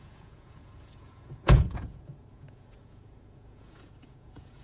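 A vehicle door shutting once with a heavy thump, about one and a half seconds in.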